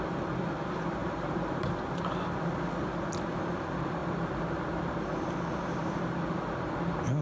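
Steady low room hum while a drink is sipped, with one short click about one and a half seconds in as a plastic cup is set down on the table. A brief closed-mouth "hmm" comes near the end.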